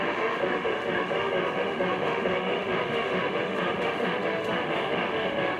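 O scale model of the Santa Fe 3751 4-8-4 Northern steam locomotive running along three-rail track: a steady, continuous rolling rumble of the model's wheels and running gear.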